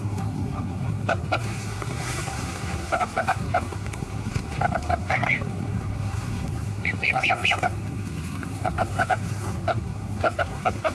Lodmoor bird reserve - with some boy racers at the beginning.